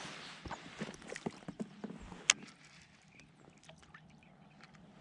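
Water splashing and trickling around a float tube, with a brief hiss near the start and scattered small clicks and knocks from fishing tackle. The loudest is one sharp click about two seconds in.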